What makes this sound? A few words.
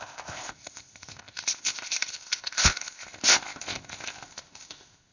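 card pack wrapper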